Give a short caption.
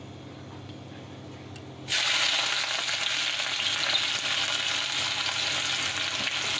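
Sliced red onions going into hot oil in a kadai.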